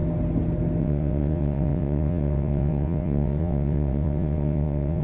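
Steady running noise of a moving train heard from inside the carriage: a low rumble with a held hum, unchanging throughout.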